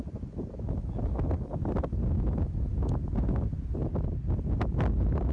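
Wind buffeting the microphone: a loud, low rumble with scattered crackling pops, growing louder about one and a half seconds in.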